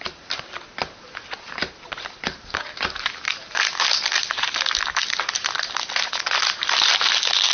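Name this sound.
foil wrapper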